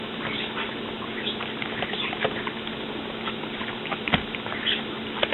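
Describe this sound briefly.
Light, scattered clicks and crackles of a thin clear plastic food tray being handled, with wooden chopsticks tapping and scraping against it.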